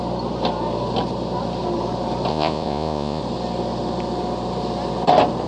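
JCB 3DX backhoe loader's diesel engine running steadily under load while the backhoe digs, with a few light knocks and one loud metallic clank near the end.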